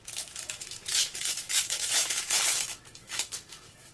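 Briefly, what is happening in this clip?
Foil wrapper of a Panini Prizm football card pack being torn open by hand.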